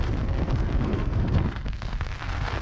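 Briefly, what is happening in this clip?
Wind buffeting the microphone in a gusty low rumble over a steady hiss of rain.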